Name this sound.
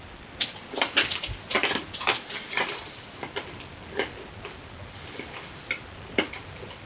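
chewing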